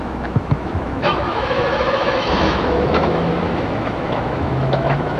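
Outdoor traffic noise, with a motor vehicle passing that swells up and fades away in the first half, and a few scattered clicks.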